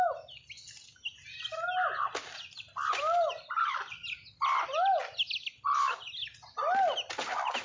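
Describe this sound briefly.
Young chickens cheeping over and over in short arched peeps while they peck grain, with a dense higher chirping behind them and light clicks of pecking on concrete.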